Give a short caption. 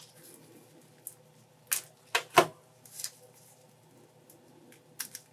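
Small plastic clicks and snaps of an action figure's parts being pulled apart and handled.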